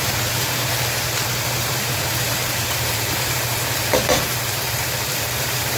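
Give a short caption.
Cabbage and bell peppers sizzling as they are stir-fried in a pan on a high gas flame, over a steady low hum.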